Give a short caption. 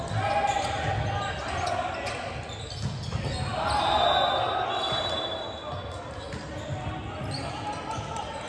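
Indoor volleyball rallies on a hardwood gym floor: the ball thumping off hands and the floor, sneakers squeaking, and players shouting to each other.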